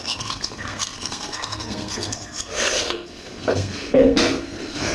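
Toothbrush scrubbing teeth in quick back-and-forth strokes, a scratchy rasping, followed by a short loud noise about four seconds in.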